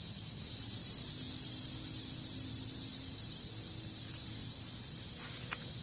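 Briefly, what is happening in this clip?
Insects chirring outdoors.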